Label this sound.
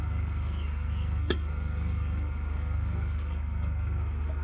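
glassware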